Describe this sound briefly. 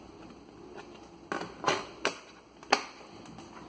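Small clicks and rustling of a Blu-ray disc being handled and pressed onto the stacked-disc hub of a steelbook's clear plastic tray.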